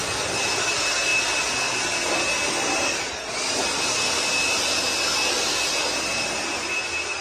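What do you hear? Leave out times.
Cordless battery blower running with a steady rushing whine, clearing shavings off a planed timber.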